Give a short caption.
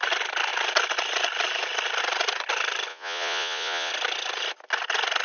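Hand tools working wood: a quick run of sharp mallet taps on a chisel.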